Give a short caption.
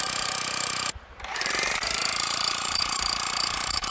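Large power drill with a 36-inch bit boring through rock in the ground: a loud, steady motor whine with grinding.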